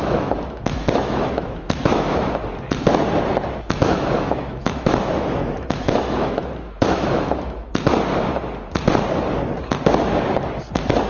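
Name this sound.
fireworks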